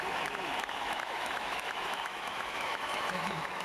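Concert audience applauding just after the band stops playing: dense clapping with voices and shouts from people close to the microphone.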